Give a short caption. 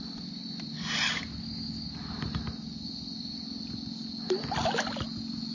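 Spinning reel cranked in short bursts during a retrieve.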